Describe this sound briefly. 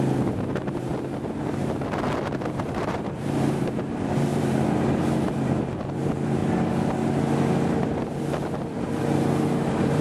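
Powerboat's 460 cubic-inch Ford big-block V8 running hard at a steady speed, with wind buffeting the microphone and water rushing past the hull.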